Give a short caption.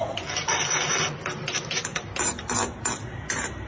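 Tempering for chutney in a kadai.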